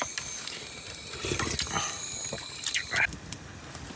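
Light scattered clicks and taps of a metal spoon against a split bamboo tube, over a faint steady high-pitched hum.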